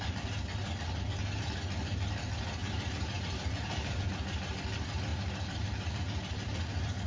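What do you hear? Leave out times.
Carbureted LS V8 in a boat, running loud through open exhaust pipes.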